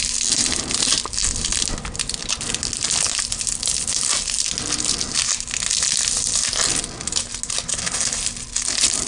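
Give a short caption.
Clear cellophane candy wrapper crinkling and tearing as it is picked apart and pulled off a hard swirled lollipop, close to the microphone.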